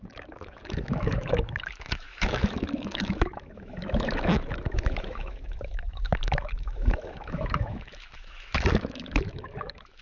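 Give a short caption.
A swimmer's arm strokes heard through an underwater camera housing.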